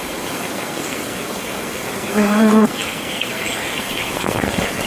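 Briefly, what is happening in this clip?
Outdoor bush ambience of insects buzzing, with rapid chirring trills coming and going.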